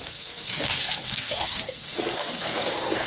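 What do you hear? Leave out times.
Short vocal noises from a dog over the steady hiss of water spraying from a garden hose.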